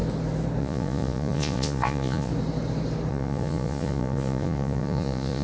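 Fingers pressing soft cream cheese into halved jalapeño peppers, over a steady low hum; a few faint clicks and one short sharp click about two seconds in.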